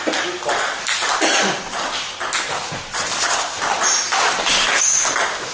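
Table tennis balls clicking off bats and tables in irregular rallies from several tables at once, ringing in a large sports hall.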